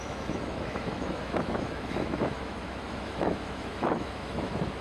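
A tugboat's engines running steadily, with a few short louder sounds about one, three and three and a half seconds in.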